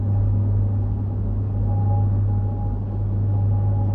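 A steady low hum, with faint higher tones coming and going over it.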